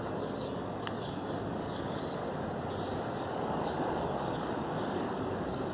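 Steady outdoor city background noise, a low rumble with hiss, with a faint click about half a second in.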